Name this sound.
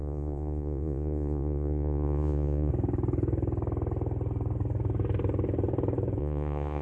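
engine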